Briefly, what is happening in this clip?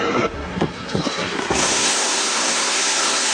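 Shelled corn pouring from an overhead load-out bin into a hopper-bottom grain trailer: a continuous rushing hiss of falling kernels with a faint steady high-pitched whine running underneath.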